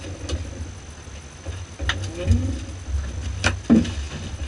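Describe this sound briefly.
Handling knocks and clunks at the car's open door as a case of beer is loaded into the cockpit.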